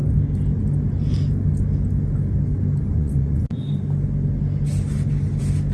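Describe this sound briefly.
Steady low background hum.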